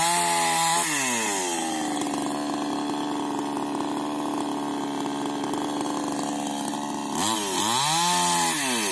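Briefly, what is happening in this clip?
Two-stroke petrol chainsaw running at full throttle and cutting wood.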